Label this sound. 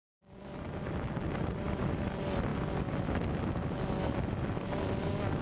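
wind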